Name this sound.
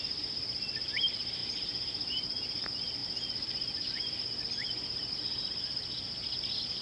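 insects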